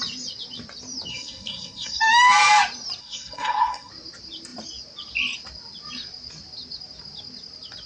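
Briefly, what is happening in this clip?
Domestic chickens calling.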